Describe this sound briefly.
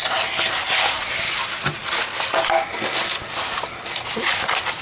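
Sheets of lined notebook paper being turned over, rustling and crinkling in two bouts.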